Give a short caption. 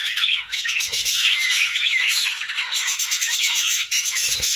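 Budgerigars chattering and warbling nonstop, a dense overlapping stream of high chirps and squawks from several birds.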